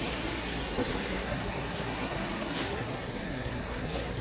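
Window-type air conditioner running: a steady low rushing noise, with a couple of faint clicks in the last two seconds.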